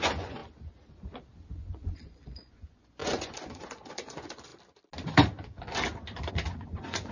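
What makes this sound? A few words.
rabbit paws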